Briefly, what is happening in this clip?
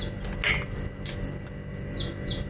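Thin clear plastic packaging bags rustling and crinkling in three long bursts as a remote control is pulled out of its bag, with a few sharp clicks among them.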